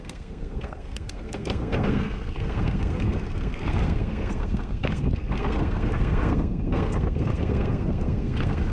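Mountain bike descending a dirt downhill trail at speed: wind buffeting the microphone over tyre noise and the rattle of the bike on rough ground. A few sharp clicks near the start, then the rush grows loud and stays steady from about one and a half seconds in as the bike gains speed.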